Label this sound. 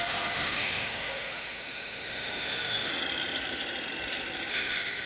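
angle grinder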